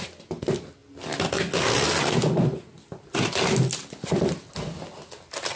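Packing tape being ripped and torn open on a cardboard parcel, worked loose with a screwdriver. One long rip comes about a second in, followed by several shorter tearing rasps.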